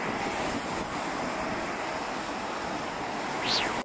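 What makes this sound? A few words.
wind noise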